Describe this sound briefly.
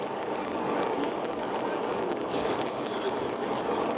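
A car travelling at highway speed, with steady road and tyre noise.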